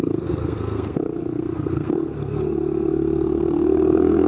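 Motorcycle engine running under way, heard from the rider's position. After a short dip about two seconds in, its pitch climbs steadily and it gets louder as the bike accelerates.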